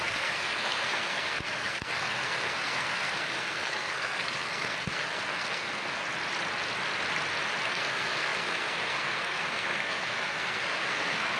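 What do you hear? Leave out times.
Moonfish shallow-frying in oil in a metal wok: a loud, steady sizzle with a few brief clicks.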